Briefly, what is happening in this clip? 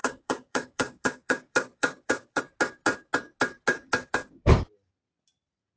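Hand hammer striking a steel driver set in a cylinder bore of an Isuzu Panther engine block, pressing a cylinder liner.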